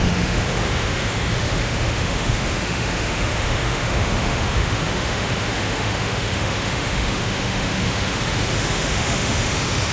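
Steady outdoor ambience: an even, constant hiss with no distinct events.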